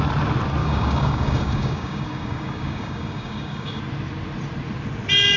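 Steady low rumble of engine and road noise heard from inside a car in city traffic. Near the end a vehicle horn starts, loud and steady.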